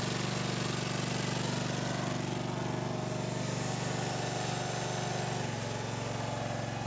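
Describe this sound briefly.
Toro Greensmaster 3100 riding greens mower's engine running steadily.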